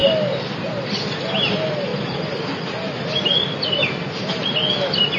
Waterfall&birds ambiance
waterfall in the woods close to a town